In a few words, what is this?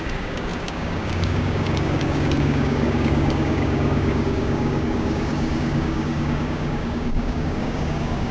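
car engine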